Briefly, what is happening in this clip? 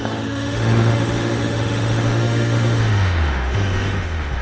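RC model airplane's motor and propeller running steadily, heard from a camera on board the plane, the pitch rising and dipping a little with the throttle.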